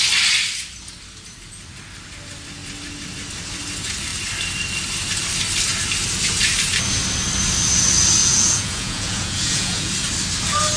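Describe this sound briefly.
Milling tool of a WFL M60 CNC mill-turn machine cutting a steel workpiece under coolant mist.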